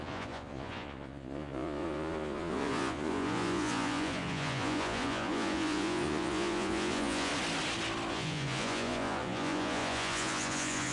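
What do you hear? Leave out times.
Motocross bike engines revving hard and easing off again and again, the pitch climbing and dropping with throttle and gear changes.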